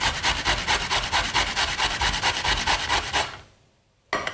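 Celery root being grated on the fine side of a stainless-steel box grater: quick, even rasping strokes, about six a second. The strokes break off briefly about three and a half seconds in, then resume.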